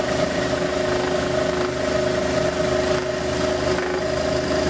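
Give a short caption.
Scroll saw running steadily with a humming motor as its reciprocating blade cuts a curved outline through a wooden board.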